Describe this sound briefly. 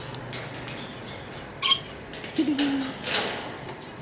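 Caged Alexandrine parakeets giving scattered short, high chirps and squeaks, with a few sharp clicks between them.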